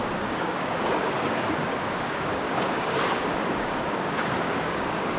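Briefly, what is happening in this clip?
Steady rush of a mountain stream running over rocks into a pool.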